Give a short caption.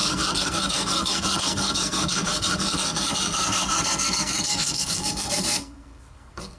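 CTS-204P steel blade of a Microtech Socom Elite ground on a coarse Shapton Pro 120-grit whetstone.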